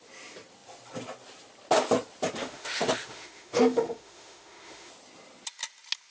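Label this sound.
metal stock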